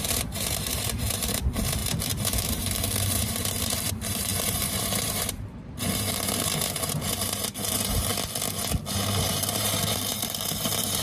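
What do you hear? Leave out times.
Stick (SMAW) welding with a 2.5 mm electrode. First come scattered sharp taps and scratches as the rod is struck on the work to start the arc.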